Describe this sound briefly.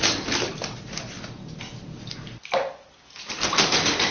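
African grey parrot beating her wings in shallow water in a sink basin.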